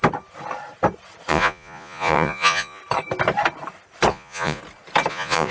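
Claw hammer striking and knocking apart a wooden spotlight with brass fittings on a metal bench: about eight sharp blows at uneven intervals, a few with a short metallic ring.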